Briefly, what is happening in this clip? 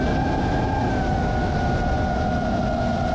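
FPV quadcopter's brushless motors and propellers whining steadily over a rushing hiss, the pitch drifting slightly up and down with throttle.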